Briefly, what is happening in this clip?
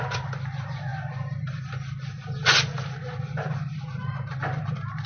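Cloth rag rubbing and wiping over motorcycle bodywork and engine parts in several brisk swipes.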